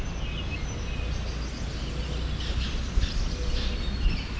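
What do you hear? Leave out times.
Outdoor river ambience: a steady low rumble, like wind on the microphone or water moving around the wading angler, with birds chirping here and there.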